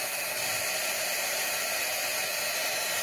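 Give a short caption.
Heat gun blowing steadily, a rushing of hot air with a faint steady whine, held over a circuit board to reflow the solder under a BGA chip.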